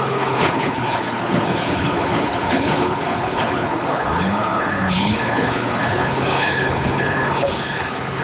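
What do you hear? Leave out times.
Diesel engine of a log-handling reach stacker running while it lifts a bundle of logs, with a short repeating beep and a few knocks.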